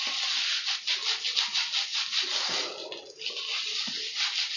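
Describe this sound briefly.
Gloved fingers rubbing bleach into wet hair and scalp: a rapid, scratchy rubbing made of many quick strokes.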